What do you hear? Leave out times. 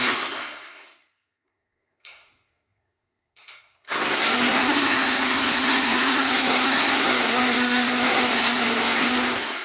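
Corded hammer drill boring into a wall in four bursts.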